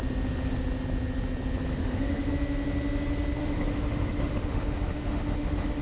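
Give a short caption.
Twin electric motors and propellers of a MyTwinDream FPV model plane in flight, heard from the onboard camera: a steady hum over rumbling wind noise.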